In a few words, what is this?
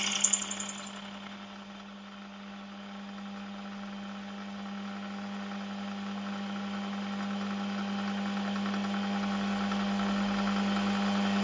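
lathe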